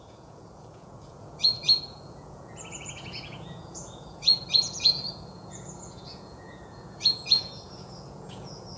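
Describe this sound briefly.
Bohemian waxwings calling: high, thin trills.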